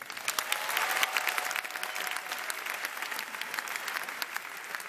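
Large cinema audience applauding, starting at once and building to its loudest about a second in, then clapping on steadily.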